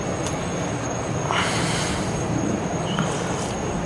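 A man sipping hot broth from a spoon: soft slurps and breaths, the clearest a little over one and a half seconds in. Behind it runs a steady low hiss with a thin high steady tone.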